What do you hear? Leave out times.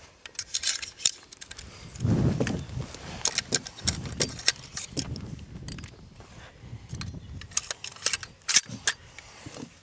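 Metal clicks and rattles of a disassembled rifle's parts being handled and fitted together by gloved hands.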